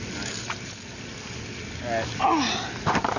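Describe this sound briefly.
A steady rustling hiss.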